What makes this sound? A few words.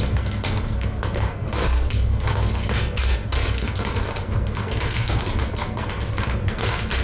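packaging bag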